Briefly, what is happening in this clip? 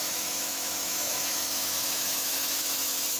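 Paint spray gun hissing as it sprays paint onto a car door.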